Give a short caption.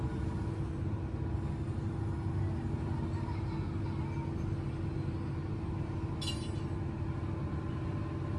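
A steady low machine hum with a constant tone.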